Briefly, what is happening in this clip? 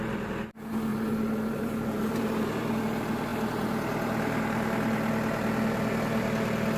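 Excavator's diesel engine running steadily.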